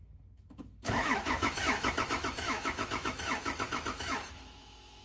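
Car engine cranked on its starter motor with the ignition coil disconnected, turning over in a fast, even rhythmic chug without firing, for a compression test on a misfiring cylinder. Cranking starts abruptly about a second in and stops about four and a half seconds in, followed by a brief fainter whir. The gauge reads only about 40 psi on that cylinder, far below normal: no compression.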